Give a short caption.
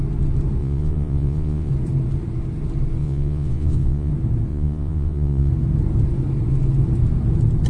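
A car driving steadily along an open highway: an even, low rumble of engine and tyre noise with a faint steady hum, heard from inside the car.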